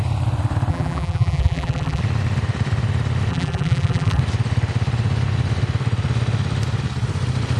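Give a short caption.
Quad bike engine idling steadily, with no revving.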